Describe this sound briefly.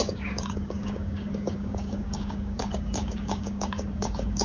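A dog chewing and nibbling, with irregular sharp clicks and snaps of its teeth.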